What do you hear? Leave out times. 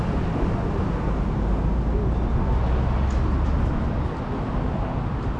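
City street ambience: road traffic running steadily.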